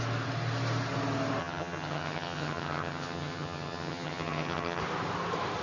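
Steady low drone of a running motor, its pitch wavering slightly, with a few faint clicks.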